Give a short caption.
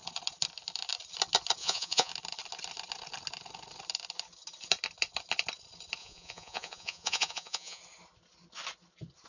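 A damp sponge scrubbing an oxidised silver plate with a citric acid mixture in rapid back-and-forth strokes.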